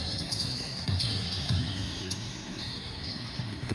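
Basketball being dribbled on a hardwood arena court: a run of bounces about half a second apart, with a thin, steady high-pitched squeal heard alongside.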